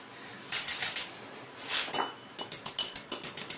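A few scattered clinks, then, from nearly two and a half seconds in, a fork beating egg and water in a small ceramic bowl: quick, even clinks of the tines against the bowl, several a second.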